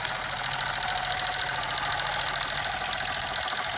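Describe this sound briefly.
Antique Buckman Twin twin-cylinder toy steam engine of about 1889 running steadily under steam, with a rapid, even mechanical rhythm from its cylinders and flywheels.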